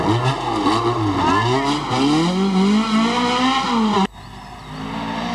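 Rally car engine revving hard on a gravel stage, its pitch swinging rapidly up and down as the throttle is blipped and lifted. About four seconds in the sound cuts off abruptly to a quieter car engine, its pitch slowly building.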